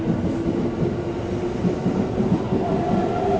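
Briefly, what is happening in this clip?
A JR East 209 series electric multiple unit pulls out of the station. Its motor whine rises steadily in pitch as it accelerates, over wheels clattering on the rails.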